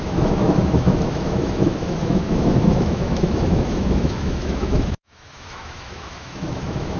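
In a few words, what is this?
rain ambience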